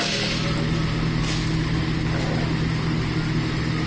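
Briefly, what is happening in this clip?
Cordless impact driver running in several short bursts, driving T30 bolts through the steel swivel plate into T-nuts.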